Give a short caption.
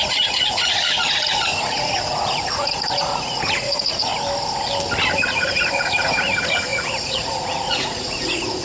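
Wild birds calling.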